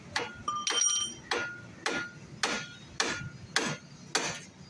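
Hammer striking the steel front wheel hub of a Hyundai Santro, about nine blows roughly every half second, each with a short metallic ring. The hub is being knocked loose, with rust on the parts, during a front wheel bearing replacement.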